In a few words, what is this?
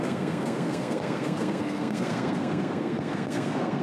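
train whistle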